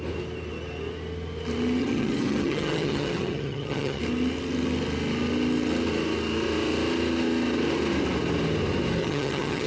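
Compact loader's diesel engine running under load while its mulching head grinds into a tree stump. A steady engine hum with grinding noise over it, louder from about one and a half seconds in, with the engine note rising and falling as it works.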